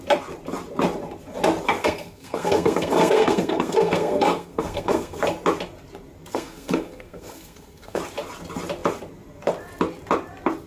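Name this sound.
spatula stirring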